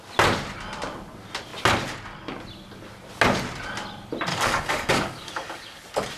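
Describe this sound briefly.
A front door being kicked, held by a twisted door chain and a strike plate lock.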